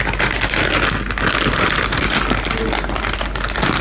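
A zip-top plastic bag of slime being handled, crinkling and crackling in irregular bursts, with a sharper crackle near the end.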